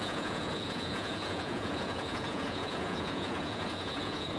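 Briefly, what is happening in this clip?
Tesmec 1475 rock saw trencher cutting through rock: a loud, steady grinding clatter from its toothed digging chain working the rock, with a steady high-pitched metallic whine over it.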